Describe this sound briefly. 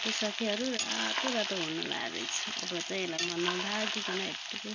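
Chopped buffalo meat and tomatoes frying in hot oil in a karahi, sizzling steadily while a metal spatula stirs and scrapes the pan, with frequent small clicks of the spatula against the metal.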